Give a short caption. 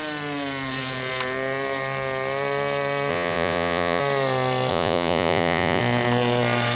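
RC airboat's OS .25 nitro glow engine running with its propeller, a high buzzing drone.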